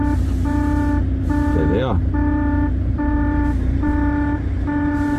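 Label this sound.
warning chime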